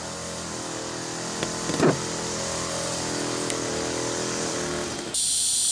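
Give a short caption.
A steady motor hum with several held tones, like an engine running.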